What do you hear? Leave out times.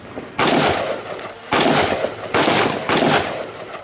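Gunfire from several shooters firing side by side.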